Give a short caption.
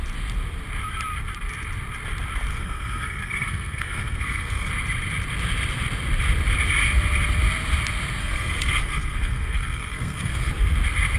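Wind rumbling on an action camera's microphone during a descent on snow, over the hiss and scrape of edges sliding across packed snow, which swells and fades with the turns.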